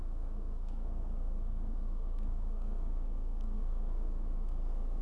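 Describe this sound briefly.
A four-wheel-drive's engine idling: a steady, even low rumble.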